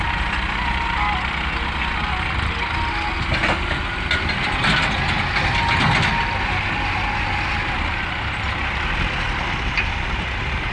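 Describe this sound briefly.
Several farm tractors' diesel engines running steadily while they pull box scrapers through loose sand.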